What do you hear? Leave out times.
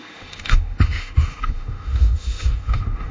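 Camera handling noise.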